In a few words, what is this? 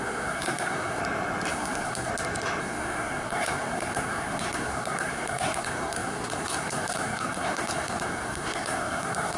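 phone keypad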